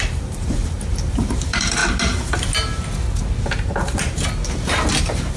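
Small steel valve cover bolts clinking in a metal parts tray and being set into the engine's valve cover: scattered light metallic clicks, busiest about one and a half seconds in.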